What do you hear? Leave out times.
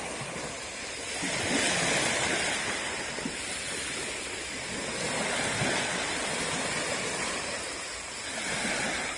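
Small waves washing gently onto a sandy beach.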